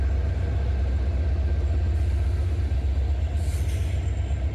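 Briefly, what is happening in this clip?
Union Pacific diesel-electric locomotives under power, pulling a double-stack container train away from a stop, with a heavy, steady low engine drone as the units roll past.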